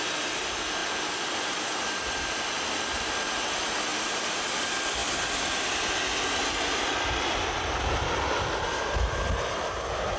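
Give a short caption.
Kerosene-fuelled micro gas turbine jet engine running steadily: a loud rushing hiss with a thin, steady high whine.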